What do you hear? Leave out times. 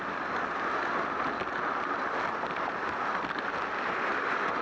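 Steady hiss of a bicycle rolling on rain-soaked pavement, mixed with wind on the microphone and passing traffic. Scattered sharp clicks and rattles come from bumps.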